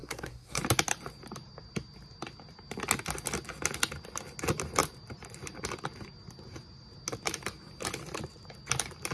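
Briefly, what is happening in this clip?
Thin plastic snack bag crinkling and crackling in a run of small, uneven clicks as it is handled and worked open at the top.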